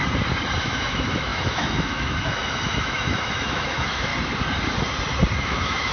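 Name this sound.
freight train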